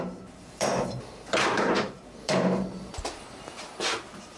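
A steel table saw arbor nut dropped again and again into the saw cabinet, clinking against rare-earth magnets and metal: about seven sharp clinks roughly a second apart, each with a short ring.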